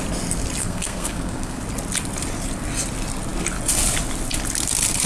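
People eating by hand: scattered crisp crackles and clicks of puffed rice (muri) and fried snacks being handled and chewed.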